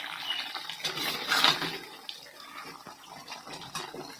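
Fish curry simmering uncovered in a kadhai over a low wood fire, bubbling and popping with many small ticks, while a flat metal spatula stirs through it. It is louder for about the first two seconds, then quieter.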